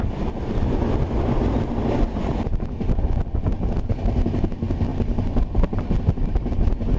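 Express train running at speed, heard from the coach window: a steady rumble with a dense clatter of wheels on rail and air rushing past. It is fuller for the first couple of seconds while a freight wagon passes close by on the next track.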